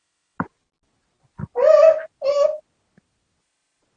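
A cat meowing twice, each call about half a second long, preceded by two faint clicks.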